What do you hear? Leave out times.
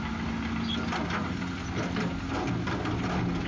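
Heavy diesel earthmoving machinery running steadily under load, with scattered knocks and clatter of rock.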